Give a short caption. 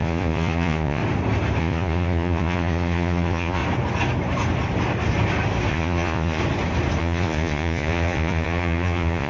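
Steady cabin drone of a Hino RK8 R260 coach cruising on a highway: diesel engine hum mixed with tyre and road rumble.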